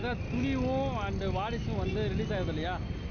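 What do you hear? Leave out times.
A man talking over the steady noise of busy street traffic.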